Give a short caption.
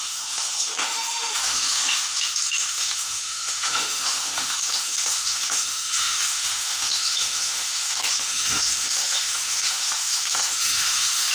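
Raw beef kofta meatballs deep-frying in hot oil, a steady sizzle full of small crackles that gets a little louder as more meatballs go in.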